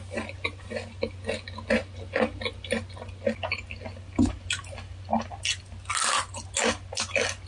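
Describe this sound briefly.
Close-miked chewing of a perilla-leaf wrap of raw fish sashimi with ssamjang and a raw garlic clove.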